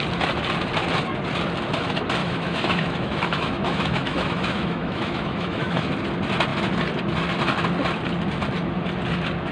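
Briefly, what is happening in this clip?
Aluminium foil being folded, crumpled and pressed around a round cake pan: a continuous dense crinkling and crackling.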